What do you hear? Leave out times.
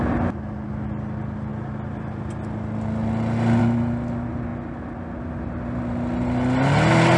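Audi RS Q8 Performance's 4.0-litre twin-turbo V8 revving and accelerating.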